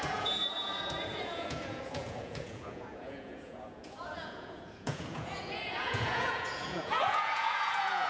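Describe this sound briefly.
Volleyball rally echoing in a gymnasium: the ball is struck and hits the floor several times, over players and spectators shouting and cheering.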